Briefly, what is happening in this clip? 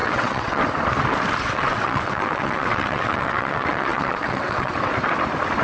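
Wind rushing over the microphone of a phone on a moving motorcycle, a steady buffeting with two stronger gusts, the engine and tyre noise buried underneath.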